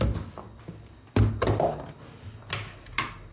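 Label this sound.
kitchenware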